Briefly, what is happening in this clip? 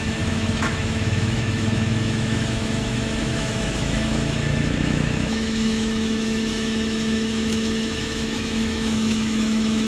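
A steady motor hum with a low rumble underneath.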